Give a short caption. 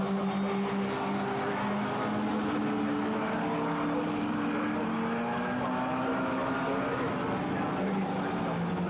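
Engines of classic GT racing cars running at speed on the circuit, several at once, their pitch rising and falling with revs and gear changes.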